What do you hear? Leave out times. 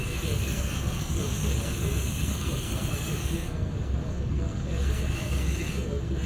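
Baitcasting reel cranked steadily by hand, its gears whirring as line winds onto the spool under light tension.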